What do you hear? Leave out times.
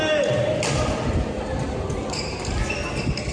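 Badminton play in a large echoing hall: sharp racket strikes on shuttlecocks and thuds of players' feet on the court, scattered irregularly, with background voices.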